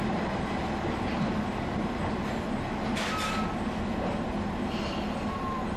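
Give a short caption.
JR Shikoku 2000 series diesel tilting train running, heard from inside the passenger cabin: a steady engine drone and rail running noise.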